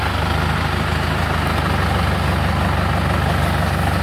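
Off-road 4x4's engine running steadily at low revs, a low even hum, as the vehicle crawls slowly down a rutted dirt trail.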